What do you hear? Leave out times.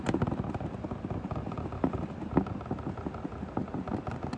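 Water sloshing and splashing in a plastic gold pan as it is swirled and tilted.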